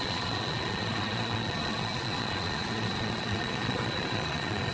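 Wave-sheet snack pellet extruder line running: a steady machine drone from its motors with a constant high-pitched whine over it.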